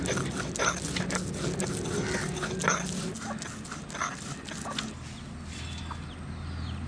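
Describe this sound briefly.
Stone roller grinding leaves into paste on a flat grinding stone (a Bengali shil-nora), a run of quick scraping and knocking strokes.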